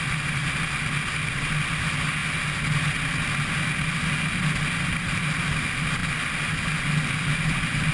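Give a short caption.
Car cruising at a steady speed, heard from a camera mounted on its roof: an even engine drone mixed with road and wind noise.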